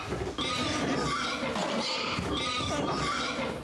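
A woman screaming and shrieking loudly, one cry after another, with a brief break about half a second in and a fall-off just before the end.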